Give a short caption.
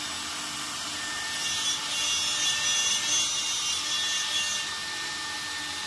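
CNC wood router running on MDF.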